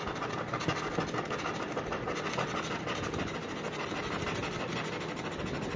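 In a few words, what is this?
lottery ticket scratching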